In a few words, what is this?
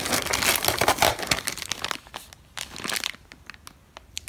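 plastic bag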